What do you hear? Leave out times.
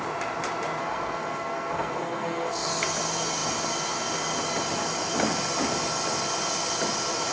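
Rear-loader garbage truck with an UrBin body running, its engine and hydraulics making a steady drone with a whine.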